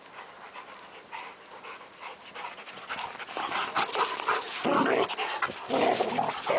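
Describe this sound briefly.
Two young dogs, a Rottweiler and a Maremma sheepdog, panting and scuffling in rough play.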